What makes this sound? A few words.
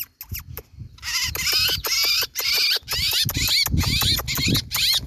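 songbird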